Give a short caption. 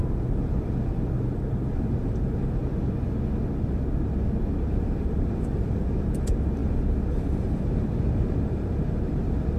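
Car cabin noise while driving at motorway speed: a steady low rumble of tyres and engine.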